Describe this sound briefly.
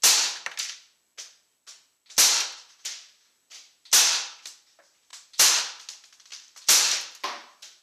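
Crosman AK1 CO2 BB rifle firing a string of shots, each a sharp crack with a short ringing tail, with BBs striking the plastic Xbox console and flying about.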